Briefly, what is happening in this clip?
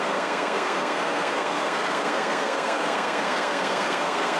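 500 series Shinkansen pulling out of the platform and gathering speed past the listener: a steady rush that grows louder.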